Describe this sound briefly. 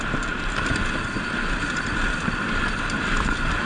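Mountain bike ridden fast downhill on a leaf-covered dirt trail: a steady rolling noise from the tyres and moving air, broken by frequent sharp knocks and rattles as the bike hits roots and rocks.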